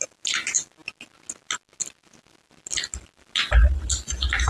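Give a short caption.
Close-up mouth sounds of someone chewing a soft pink-and-white milk sweet: irregular short wet clicks and smacks.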